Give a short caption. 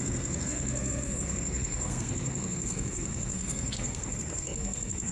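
Cricket trilling steadily at a high pitch in fine, rapid pulses, with a faint low hum underneath.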